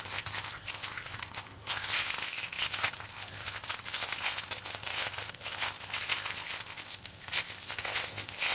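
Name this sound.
plastic wrapper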